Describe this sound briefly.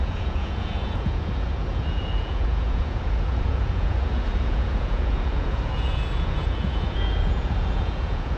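Steady outdoor noise dominated by a fluctuating low rumble, typical of wind buffeting a microphone. Faint short high-pitched calls come through now and then.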